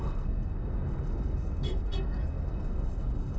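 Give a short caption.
Vehicle driving at speed on an asphalt highway: a loud, steady low rumble of road, engine and wind noise.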